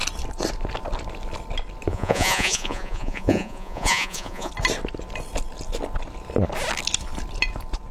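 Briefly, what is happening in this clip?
Close-miked eating: a person slurping sticky spicy instant noodles and biting and chewing boiled eggs, an uneven run of slurps, bites and chews.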